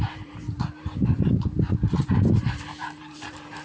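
French bulldogs play-wrestling, making rapid low grunts and snorts. There is a burst right at the start and a longer run of them from about a second and a half to two and a half seconds in, then they quieten.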